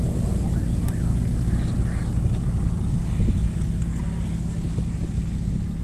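Light single-engine propeller tow plane running at takeoff power, pulling a glider along a grass runway on an aerotow launch: a steady low engine drone that grows slightly fainter as the pair roll away.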